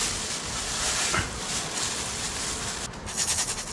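Dry uncooked rice poured into a cooking pot: a steady hissing patter of grains for about three seconds, then a few short rattles near the end.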